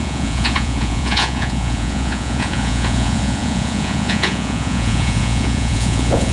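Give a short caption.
SANY compact excavator's diesel engine running steadily as the machine works through a bamboo thicket, its note dipping briefly a few times. Sharp cracks and snaps of breaking stems and track clanks come and go throughout.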